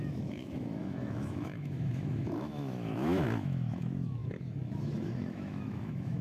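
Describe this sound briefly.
Motocross dirt bike engines racing on a dirt track, revving up and down as the riders take the jumps.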